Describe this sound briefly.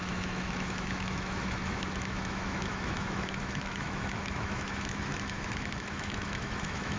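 Motorcycle riding at speed through heavy rain: a dense, steady rush of rain and wind noise over the microphone, with the BMW S1000RR's inline-four engine holding one steady low note underneath.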